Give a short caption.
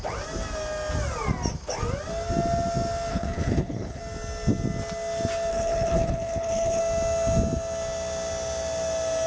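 Electric-over-hydraulic pump motor of a truck's tower hitch running with a steady whine.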